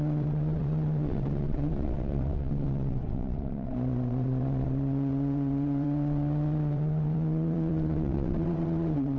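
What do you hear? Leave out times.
Porsche 911 (991) Carrera S flat-six engine heard from inside the cabin at speed on track, its note climbing slowly under throttle.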